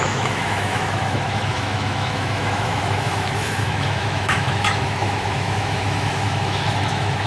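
Soup bubbling at the boil in a stainless steel saucepan over a steady low hum, with two light clinks a little past the middle.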